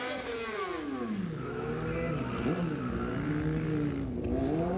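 Quad bike engine revving up and down in long swells as it is ridden on two wheels: it climbs to a peak at the start, drops to a low, uneven run for a couple of seconds, then climbs again near the end.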